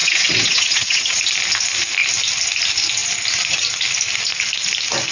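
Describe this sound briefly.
Sliced onions sizzling steadily in hot groundnut oil in an aluminium kadai, in the first stage of sautéing.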